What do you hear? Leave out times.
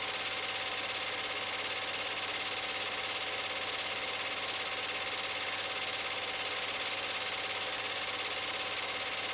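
A small machine running steadily with a constant hum, unchanging throughout.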